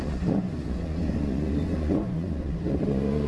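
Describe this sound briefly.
Yamaha R1 sportbike's inline-four engine running on the road, revs climbing and falling as the rider accelerates and shifts.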